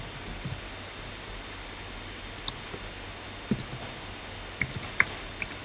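Computer keyboard keys clicking in short irregular runs as a password is typed, the clicks coming thicker toward the end.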